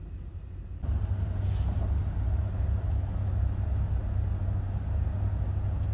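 Steady low rumble of road noise inside a moving car's cabin, stepping up louder about half a second in and then holding steady.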